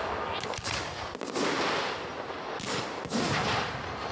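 Aerial fireworks firing: a string of sharp bangs about a second apart, some in quick pairs, each trailing off in a fading echo.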